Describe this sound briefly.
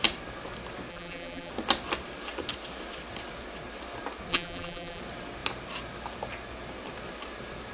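Kittens' paws and claws tapping and clicking on a hardwood floor and a slipper as they play: a handful of light, irregularly spaced clicks over a steady background hiss.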